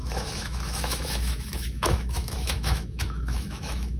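Paper cash and envelopes being handled: soft rustling with a few light flicks, one a little clearer about two seconds in, over a low steady hum.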